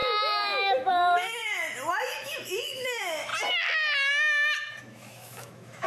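A toddler's high-pitched, wordless voice: long wavering cries and squeals that bend up and down in pitch, falling quiet about a second before the end.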